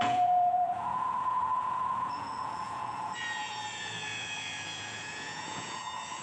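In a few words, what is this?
milling machine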